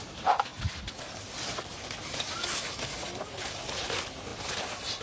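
Large plant leaves rustling and scuffing against the planter as a big potted plant is pushed and shifted into a tight planter box, with a short low thump about half a second in.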